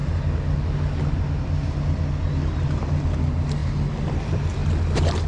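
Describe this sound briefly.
Mercury outboard engine running at a low, steady idle, with wind on the microphone and water around the hull.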